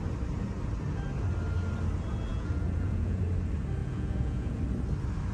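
Steady road and engine noise heard from inside a moving car cruising on a highway.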